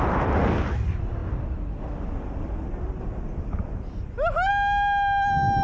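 Wind buffeting the action camera's microphone in paragliding flight, with a gust in the first second. Near the end, a loud pitched tone comes in: two quick rising chirps, then one steady held note.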